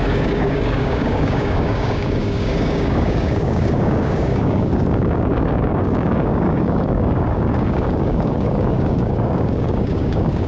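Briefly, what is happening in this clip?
Off-road motorcycle engine running steadily while riding a rough dirt trail, with wind rushing over the microphone.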